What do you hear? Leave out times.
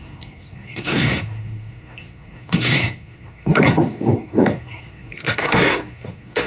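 Metal ladle stirring and scraping liquid in an aluminium pot: irregular bursts of sloshing, scraping and clinks against the metal, with short quiet gaps between strokes.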